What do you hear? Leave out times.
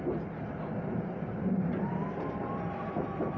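Tatra T3 tram running, heard from inside the passenger car: a steady rumble of wheels on the rails with a few short clacks.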